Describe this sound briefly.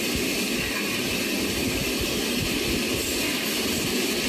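Mini hydraulic alligator shear's electric motor and hydraulic pump running steadily, giving a loud, even noise that holds without a break.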